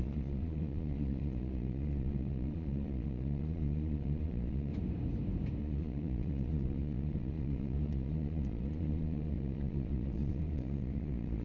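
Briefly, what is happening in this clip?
Steady low cabin rumble of an Airbus A320neo airliner in descent: engine and airflow noise heard from a window seat over the wing, with a faint steady hum on top.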